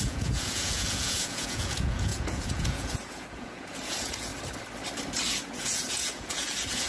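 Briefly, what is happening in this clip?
Craft knife cutting and scoring a thermocol (expanded polystyrene foam) disc: continuous scratchy rubbing strokes of the blade through the foam.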